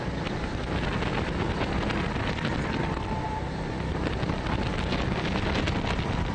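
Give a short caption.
Go-kart heard from onboard at speed, its motor note rising and falling as it accelerates down the straights and slows for corners.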